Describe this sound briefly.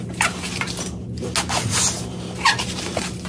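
Scattered rustling, tearing and crinkling handling noises with many small clicks, over a steady low hum: hands at work on a road bike build.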